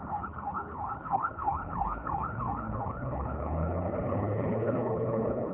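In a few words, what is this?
fire truck siren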